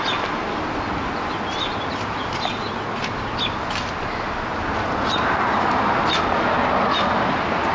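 Outdoor ambience with small birds chirping now and then over a steady background hiss, and the rush of a passing vehicle growing louder over the last few seconds.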